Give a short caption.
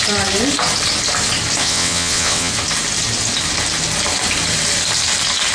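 Prawns and fish cake going into hot oil in a kadai.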